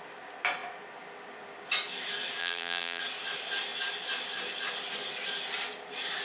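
A wire whisk stirs fast in a small stainless steel saucepan, scraping the metal with rapid continuous strokes from about one and a half seconds in, as the cherry juice and starch mixture starts to thicken. A single knock comes about half a second in.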